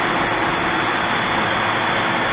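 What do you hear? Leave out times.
Crickets chirring in a steady, continuous high trill, with a few faint taps.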